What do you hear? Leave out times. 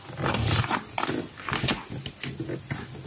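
A square sheet of origami paper being folded by hand: faint, irregular rustling and crinkling of the paper, with sharper crackles as folds are pressed down.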